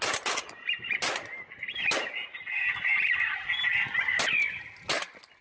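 Ducks calling, a steady chatter of high honks and quacks, broken by about six sharp cracks spread through it.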